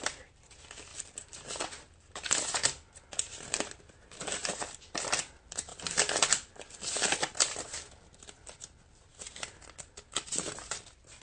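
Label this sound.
banknotes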